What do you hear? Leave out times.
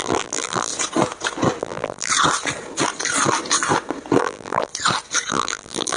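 Mouthful of crumbly, snow-like frost ice being chewed.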